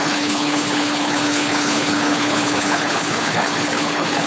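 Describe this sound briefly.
Olive mill processing machinery running with a loud, steady hum.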